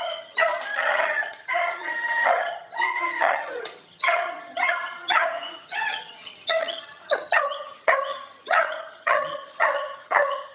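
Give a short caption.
A dog barking and yelping in excited greeting.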